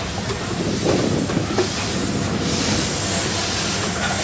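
Steady low rumble of a steamship's twin steam engines and machinery, pretty noisy, with wind and lake water in the background.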